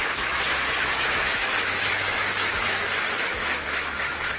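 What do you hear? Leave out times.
A crowd applauding, with dense clapping that fades out gradually.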